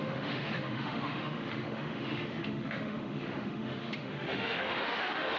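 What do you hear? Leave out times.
Studio audience laughing over a steady background noise.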